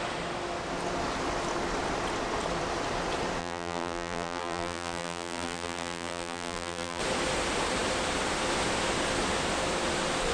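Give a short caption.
Waterfall rushing.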